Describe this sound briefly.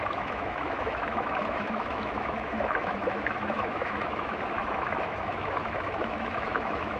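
Shallow rocky stream running steadily, water splashing and gurgling over and between boulders in small cascades.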